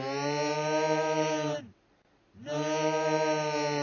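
A creature's deep, drawn-out yell, heard twice: each lasts about two seconds, rising in pitch as it starts and sagging as it dies away, with a short gap between.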